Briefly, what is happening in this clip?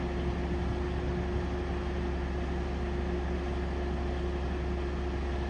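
1995 International F9370 dump truck's diesel engine idling.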